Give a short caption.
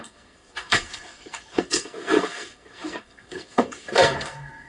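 Scattered knocks, clicks and clatter of someone rummaging through storage to fetch a ball of crochet thread.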